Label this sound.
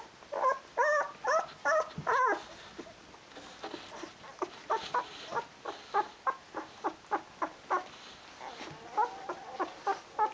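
puppy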